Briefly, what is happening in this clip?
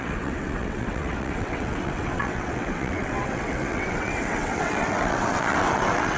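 Surf breaking and washing up a sandy beach.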